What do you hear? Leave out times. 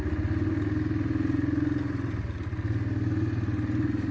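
ATV engine running as the machine rides a rough trail, its pitch rising and falling with the throttle.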